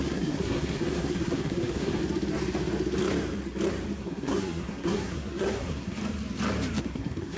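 Ducati sport bike engine running steadily at idle. From about three seconds in, a series of short sharp sounds cut across it.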